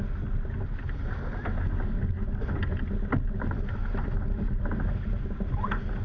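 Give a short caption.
Racing sailboat under way in strong wind: wind rumbling steadily on the camera microphone over water rushing past the hull, with scattered clicks and knocks.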